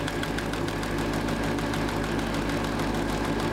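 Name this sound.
boat engine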